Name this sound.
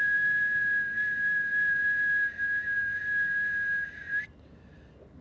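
whistle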